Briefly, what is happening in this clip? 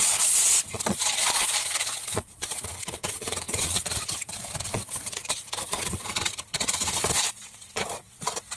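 Angle grinder cutting into a grey PVC pipe as the pipe is turned against the disc.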